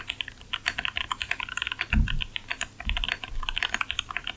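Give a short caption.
Fast typing on a Tofu65 65% mechanical keyboard with lubed Gateron Yellow linear switches, Domikey white-on-black keycaps and lubed TX stabilisers: steady key clacks with a few short pauses. A few low thumps come from furniture being moved elsewhere in the house.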